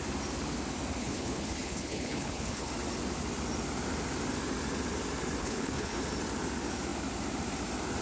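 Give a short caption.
Mini combine harvester running steadily while unloading soybeans, its engine and threshing machinery keeping up one constant, loud machine noise.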